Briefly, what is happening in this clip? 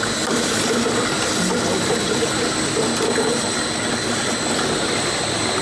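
Automatic bottle-filling line running: a steady machine hum from the rotary bottle table and conveyor.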